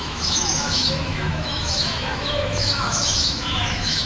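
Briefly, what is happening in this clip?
Small birds chirping repeatedly in quick short calls over a low, steady street hum.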